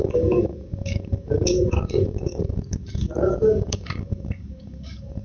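Budgerigars in a cage making scattered sharp clicks and cracks, typical of beaks husking seed, under a low murmur of voices.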